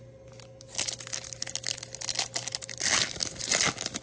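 Foil wrapper of a Topps Chrome card pack crinkling and being torn open by hand, starting about a second in. The rip is loudest near the end.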